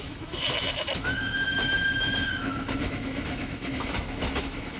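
Railway carriage rumbling steadily with a faint clickety-clack over the rails, and a goat bleating in one long, steady call from about half a second in.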